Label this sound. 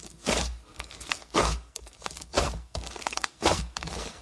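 slime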